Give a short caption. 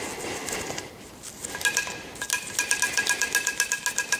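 A toothbrush scrubbing the oiled ejectors at the breech end of an over-and-under shotgun's barrels.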